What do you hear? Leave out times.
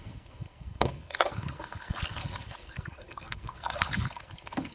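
Canoe being paddled: irregular knocks and clatters of paddles against the hull and splashes, over a low rumble of wind on the microphone.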